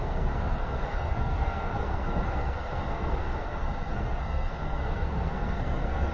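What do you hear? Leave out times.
Electric commuter train running at speed, heard inside the passenger car.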